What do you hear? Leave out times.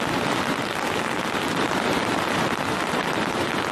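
Steady, continuous rain, heard as an even hiss dotted with many small drop hits close to the microphone.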